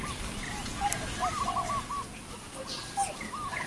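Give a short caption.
Small birds chirping in quick repeated strings in the background.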